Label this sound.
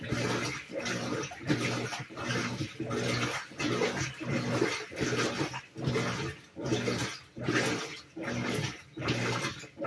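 washing machine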